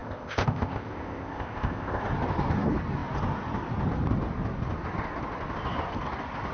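Steady, uneven low rumble of road and wind noise on a bike-mounted camera while riding a bicycle through city traffic, with cars going past. A single sharp click comes about half a second in.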